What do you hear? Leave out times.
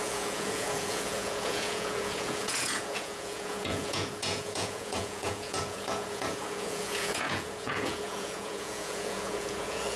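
A spool valve being tapped up into its bore in a Farmall Touch-Control valve body. There is a knock.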